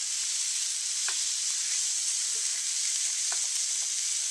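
Ground beef, onions and green bell peppers sizzling steadily in a hot skillet while a wooden spoon stirs and breaks up the meat, with a few light knocks of the spoon against the pan.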